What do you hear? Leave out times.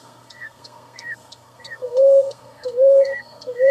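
Birds calling.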